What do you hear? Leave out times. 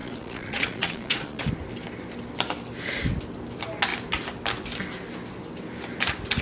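A deck of oracle cards being shuffled by hand: a run of quick, irregular card clicks, with a couple of soft thuds along the way.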